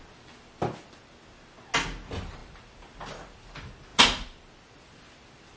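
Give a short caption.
Interior glass-paned door being handled: a series of sharp knocks and latch clicks.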